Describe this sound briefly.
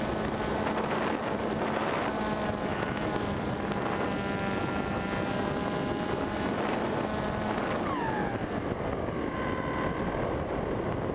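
Electric motor and propeller of a foam flying wing in flight, heard from on board: a whine whose pitch rises and falls with throttle, over a steady rush of wind on the microphone.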